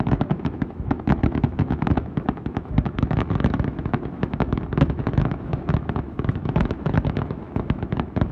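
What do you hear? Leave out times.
Fireworks display: aerial firework shells bursting in a dense, continuous barrage with crackle.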